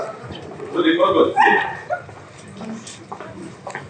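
A dog barking about a second in, among people's voices.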